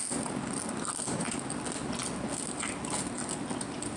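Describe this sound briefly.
Close-up chewing of a crunchy hard-shell corn taco, with frequent sharp crackles and crunches at irregular intervals. A faint steady low hum sits underneath.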